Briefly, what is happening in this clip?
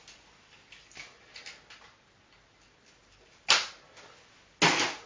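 A few sharp knocks and clicks from things being handled, scattered over quiet room tone.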